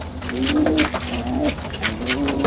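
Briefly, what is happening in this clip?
Domestic pigeons cooing over and over, low rolling coos one after another with hardly a break, overlaid by a few light clicks.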